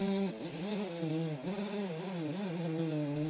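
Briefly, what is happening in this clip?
Chainsaw running hard while cutting up in a maple tree, its pitch repeatedly rising and dipping as the chain loads and frees in the wood.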